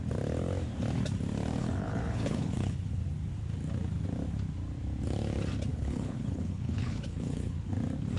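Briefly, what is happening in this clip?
Trail motorcycle engine idling steadily.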